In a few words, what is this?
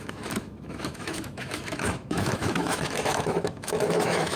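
plastic packaging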